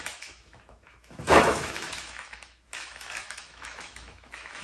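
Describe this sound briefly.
Clear plastic wrapping crinkling and a cotton dust bag rustling as a small leather handbag is pulled out and handled, in stop-start stretches of rustling with short pauses.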